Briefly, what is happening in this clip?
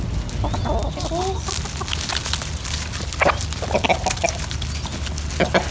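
Backyard hens clucking softly and intermittently.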